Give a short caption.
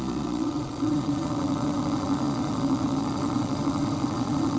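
Audi R8's 5.2-litre V10 breathing through a GMG WC-Sport exhaust starts up.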